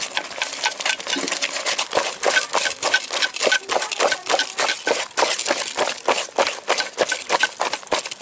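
Shelled snail meat being scrubbed with salt by hand in a clay pot: quick, wet squelching and scraping strokes, about four a second. The salt scrub works the slime off the meat.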